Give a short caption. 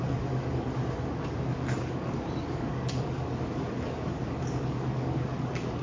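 Steady low hum of indoor background noise, with a few faint clicks and taps scattered through it.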